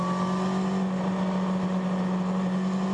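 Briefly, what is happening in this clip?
Sport motorcycle engine at speed, heard from on board with wind rushing past.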